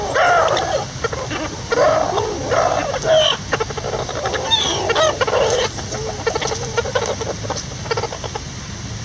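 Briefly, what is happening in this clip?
A small flock of bantam chickens, lavender Old English Game among them, clucking and calling.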